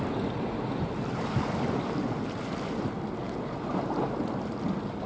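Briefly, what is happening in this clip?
Wind rumbling on the microphone over the wash of water and low rumble of a passing bulk carrier.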